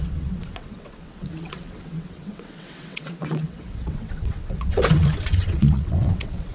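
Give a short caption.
Water splashing and sloshing at the edge of a wooden dock in several uneven bursts, with a few knocks from hands working over the edge.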